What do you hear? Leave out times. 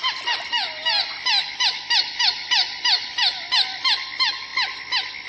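Field recording of a Florida swamp in the early morning: a steady chorus of frogs and insects.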